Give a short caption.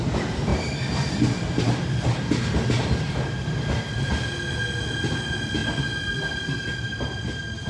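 Shinano Railway SR1 series 100 six-car electric train rolling slowly past along the platform: a steady rumble with irregular clacks from the wheels over rail joints and points.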